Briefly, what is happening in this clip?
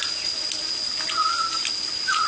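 Outdoor forest ambience: birds giving a few short chirps over a steady high-pitched insect drone, with scattered sharp clicks.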